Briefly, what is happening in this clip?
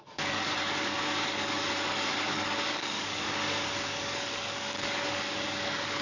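A cordless drill spinning a sanding disc pad pressed against an end-grain wooden bowl turning on the lathe: power sanding, a steady loud rubbing noise over a constant motor hum.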